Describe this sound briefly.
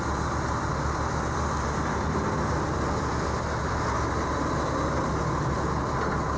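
Caterpillar 3126 7.2L six-cylinder diesel engine of a 1999 Chevrolet C6500 dump truck idling steadily.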